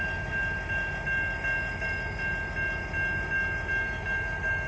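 Railroad grade-crossing bell ringing rapidly and steadily while the crossing lights flash, over the low, steady rumble of a stopped diesel locomotive idling.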